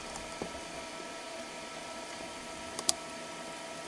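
Steady fan-like hum and hiss with faint steady tones, and the plastic case of a radio transmitter being handled as it is closed up. A couple of light knocks come early, and a sharp click about three seconds in is the loudest sound.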